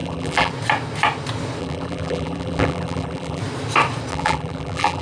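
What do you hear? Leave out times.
Kitchen knife cutting potatoes on a wooden chopping board.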